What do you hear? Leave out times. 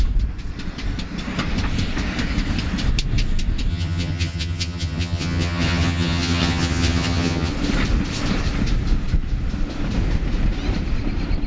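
GWR 57xx-class pannier tank locomotive running past with its train of coaches.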